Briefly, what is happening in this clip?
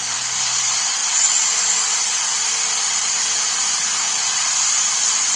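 Steady hiss, even and unbroken, with a few faint clicks scattered through it.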